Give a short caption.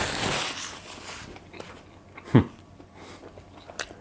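A person chewing a mouthful of bread heel dipped in egg and tomato sauce.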